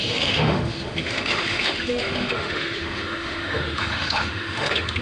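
Full-cream milk being poured from a plastic jug into a wok, splashing steadily into the milk already in the pan.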